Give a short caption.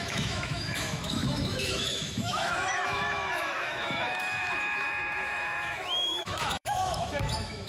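Live game sound of basketball in a gym: a ball bouncing on the court and players' and spectators' voices echoing in the large hall.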